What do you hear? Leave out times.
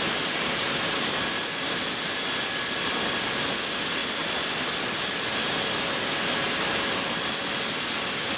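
Handmade model turbojet engine running steadily at a constant speed: a loud jet rush with a steady high-pitched whine on top.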